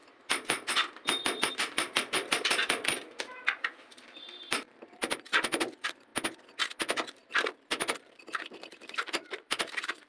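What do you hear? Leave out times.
Hammer striking a chisel to cut a wiring groove into a brick wall.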